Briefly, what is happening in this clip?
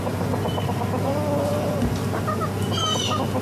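Backyard hens clucking in their coop, with a few short high chirps.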